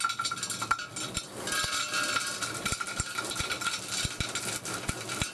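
Light, pumice-like pot-bottom stones poured from a plastic bag into a large unglazed terracotta pot: a continuous clattering rattle of small stones hitting the clay and each other. It grows denser about one and a half seconds in as the pour speeds up.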